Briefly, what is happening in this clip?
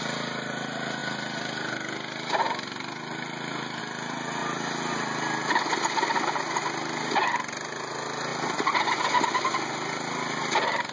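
Riding lawn mower's small engine running as the mower is driven, with several short louder bursts along the way.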